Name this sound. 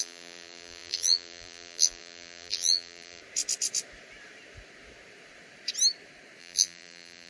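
bird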